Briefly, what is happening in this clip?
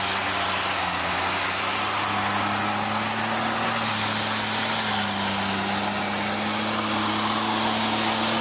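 Holden VP Commodore doing a burnout: the engine is held at high revs, wavering slightly, while the spinning rear tyres screech without a break.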